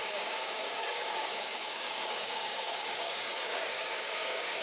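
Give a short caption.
CNC plasma cutting torch cutting metal plate: the arc and its air jet make a loud, steady hiss that starts abruptly.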